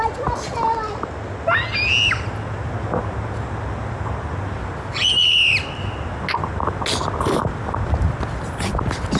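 A girl shouting loudly, high-pitched: a short yell about two seconds in, then a longer, louder one about five seconds in. A few sharp knocks follow.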